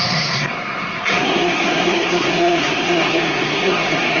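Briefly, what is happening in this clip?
Tractor-drawn vineyard sprayer running.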